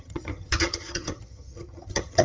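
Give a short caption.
Screwdriver and the metal parts of an old sink basket strainer clinking, knocking and scraping as the strainer's mounting hardware is worked loose.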